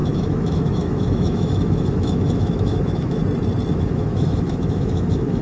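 A car driving along a road: a steady, low rumble of road and engine noise.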